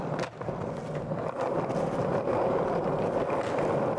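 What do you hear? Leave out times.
Skateboard wheels rolling steadily over smooth stone paving.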